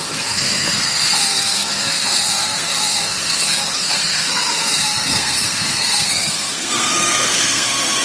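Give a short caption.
Handheld angle grinder grinding the edge of a steel rickshaw wheel rim, a steady motor whine over a harsh grinding hiss.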